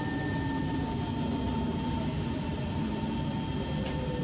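Kawasaki C151 MRT train heard from inside the car as it slows alongside a station platform: a steady rumble of the ride with the traction motors' whine falling slowly in pitch as it brakes, over two steady high tones.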